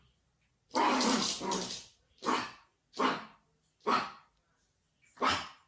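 Yorkshire terrier barking in an excited fit: about six loud barks, the first two close together, then single barks roughly a second apart.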